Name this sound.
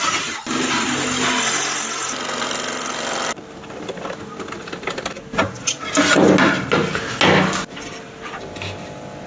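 drill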